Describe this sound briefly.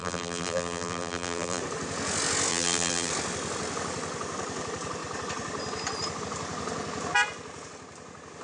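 Motorcycle ridden through town traffic: its engine running steadily under a low rumble of wind on a handlebar-mounted phone's microphone.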